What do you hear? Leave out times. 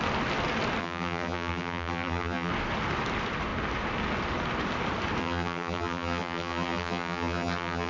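Steady rain falling: an even hiss with scattered faint drop ticks, unchanging throughout.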